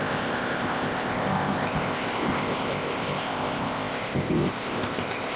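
Hornby OO gauge model steam locomotive and its coaches running past on the track: a steady rumble of wheels and mechanism. A brief louder knock comes about four seconds in, followed by a few light clicks.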